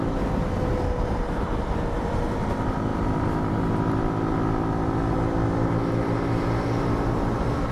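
Zontes 155cc motorcycle engine running while being ridden at a steady cruising speed, its pitch holding fairly even, over a heavy low rumble.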